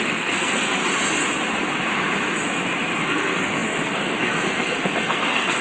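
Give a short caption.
Florida East Coast Railway freight train rolling past at a grade crossing: a steady, loud rumble of the cars' wheels on the rails.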